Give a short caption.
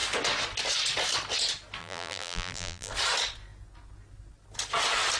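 Cardboard box scraping and rustling as a cat pushes its head into it and shoves it across a wooden floor, in two spells of scratchy noise with a short pause between.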